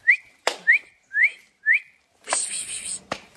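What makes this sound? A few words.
whistling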